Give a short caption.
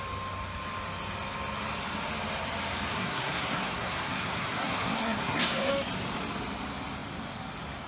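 Diesel engines of FDNY fire engines running and pulling away along a street.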